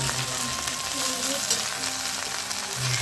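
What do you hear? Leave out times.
Chicken legs in masala sizzling and frying in a large kadai over a low flame, stirred with a metal spatula. There is a steady sizzle and, every so often, the sharp click or scrape of the spatula against the pan.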